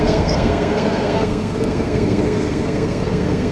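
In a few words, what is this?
vehicle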